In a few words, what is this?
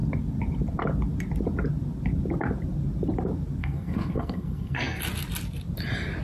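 drinking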